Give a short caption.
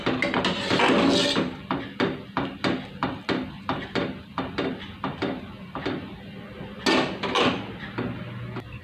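Metal slotted spoon knocking and scraping against an aluminium saucepan as boiled chillies, shallots and tomato are scooped out of the water, with a few louder clanks.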